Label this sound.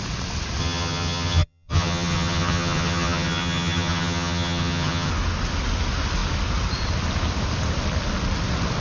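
rushing water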